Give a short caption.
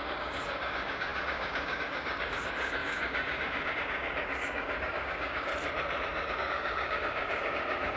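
Reading & Northern No. 425, a 4-6-2 Pacific steam locomotive, approaching under steam and growing steadily louder as it nears.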